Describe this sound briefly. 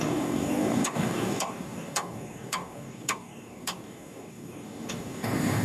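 Steel struck repeatedly with a hammer.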